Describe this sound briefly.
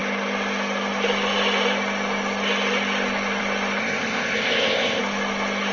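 Boxford metal lathe running under power while the ball-turning fixture's carbide tip cuts a dome on a bar of tough steel. A steady low hum with scratchy cutting noise over it.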